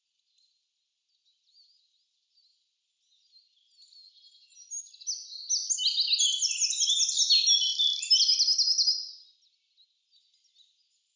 Soundscapes > Nature
A recording of various birds from Macclesfield Forest. Edited using RX11.
birds, field-recording, forest, nature